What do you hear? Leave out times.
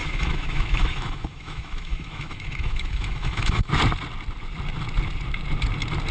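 Downhill mountain bike ridden fast over a rough dirt track: a steady low rumble of tyres and wind on the camera, broken by frequent sharp knocks and rattles as the bike goes over bumps.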